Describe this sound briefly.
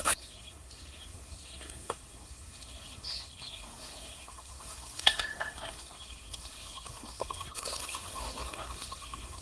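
Steel cleaver chopping grilled cow skin on a thick wooden chopping block.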